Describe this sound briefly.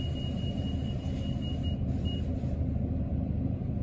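Articulated city bus running, its engine and road rumble heard from inside the passenger cabin.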